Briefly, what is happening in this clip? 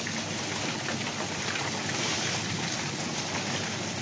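Drum-type chicken plucker for 18 birds running under load: its motor hums steadily under a loud rushing, churning noise as the birds tumble against the rubber fingers, with scattered knocks and slaps throughout.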